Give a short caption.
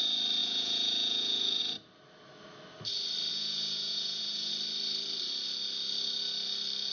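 CNC mill spinning Stone Hopea burl ring stock while a turning tool cuts its outer diameter: a steady, high machine whine with the hum of the spindle and the hiss of the cut.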